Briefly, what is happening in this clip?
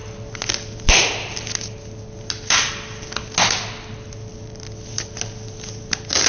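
Sneakers stamping on and grinding a flattened metal coffee can against a hard floor: irregular crunches, clanks and crinkling scrapes of crushed sheet metal.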